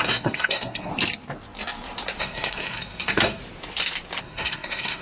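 Plastic packaging of a mystery toy egg being handled and unwrapped: faint crinkling and scattered clicks, with one sharper crackle about three and a half seconds in.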